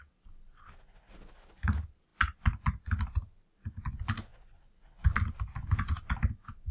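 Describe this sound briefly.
Typing on a computer keyboard: several quick runs of keystrokes with short pauses between them.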